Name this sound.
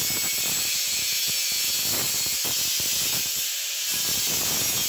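angle grinder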